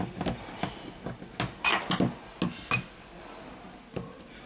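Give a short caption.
Irregular small clicks, taps and rubbing from hands handling a removed smartphone battery and a metal tool on a rubber repair mat.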